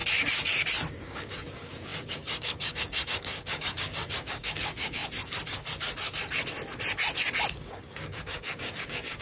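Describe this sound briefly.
Hand-held nail file rasping rapidly back and forth across artificial nails, in several bouts of quick strokes with short pauses between.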